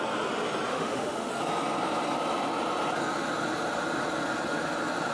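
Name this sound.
propane torch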